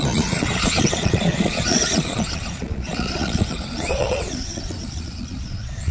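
Radio-controlled Traxxas Bandit buggy with a brushless electric motor, its motor whining up and down in pitch as it revs, while its paddle tires churn and crunch through snow. It gets fainter toward the end as the car moves off.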